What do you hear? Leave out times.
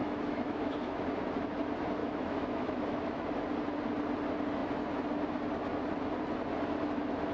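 Steady mechanical running noise with a held hum, the sound of rolling machinery.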